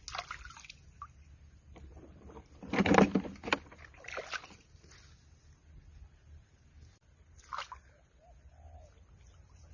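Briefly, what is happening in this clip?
Shallow water sloshing and splashing in irregular bursts as a person wades and gropes with his hands through a flooded rice paddy.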